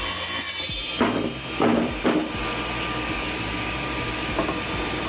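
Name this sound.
table saw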